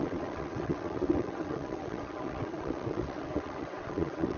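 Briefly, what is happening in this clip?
Steady background hum with a constant level throughout and no speech, with a few faint clicks.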